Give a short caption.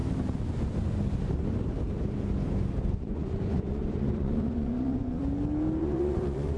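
Loud wind rushing over an externally mounted camera's microphone as a McLaren 12C drives at track speed. Under the wind, the car's twin-turbo V8 can be heard: its pitch dips.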